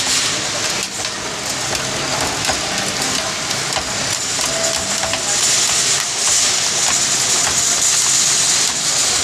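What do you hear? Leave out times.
Busy restaurant kitchen ambience: indistinct voices over a steady machine hum, with scattered clicks and clatter.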